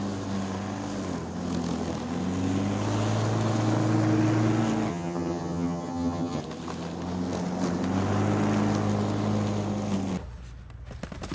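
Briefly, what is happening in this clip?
Electric lawn mower running as it cuts grass.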